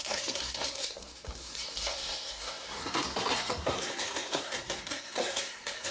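A dog's claws clicking rapidly on a hard wooden floor as it runs, then the clatter of a metal food bowl as the dog eats from it.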